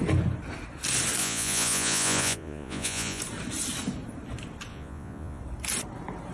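Cardboard gift box opened with a low thump, then tissue paper rustling loudly for over a second as a leather handbag is drawn out of it, followed by softer crinkling and a few light taps.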